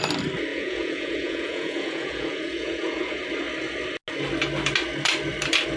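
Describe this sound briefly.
Flat steel knife blanks clinking against each other and the steel bench top as they are handled and laid down.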